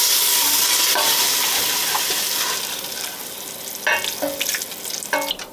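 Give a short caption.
Leeks and garlic sizzling in butter in a stainless steel pot, with a wooden spoon knocking and scraping against the pot a few times.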